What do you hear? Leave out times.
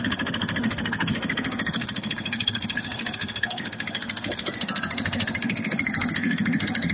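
Engine of a river boat running steadily while underway.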